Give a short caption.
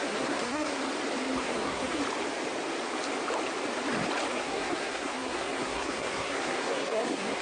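Shallow stream running over rock slabs and stones: a steady rush of water, with a few faint clicks.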